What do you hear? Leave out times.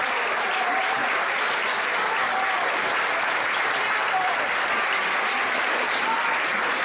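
Audience applauding steadily, with occasional voices calling out over the clapping.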